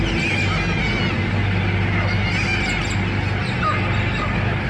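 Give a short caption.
Low steady hum from a River Murray cable ferry as it crosses.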